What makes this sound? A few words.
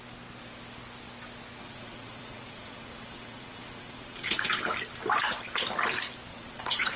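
dog in water bowl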